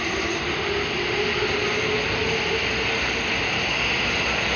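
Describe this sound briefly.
Keisei 3700-series electric train pulling out and accelerating past.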